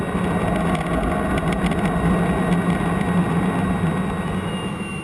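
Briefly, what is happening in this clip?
F-16 fighter's jet engine and rushing air heard inside the cockpit.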